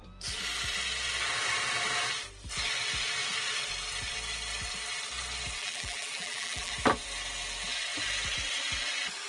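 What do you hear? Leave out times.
Water pouring from the opened drain valve of a central-heating magnetic filter into a bucket as the heating system is drained.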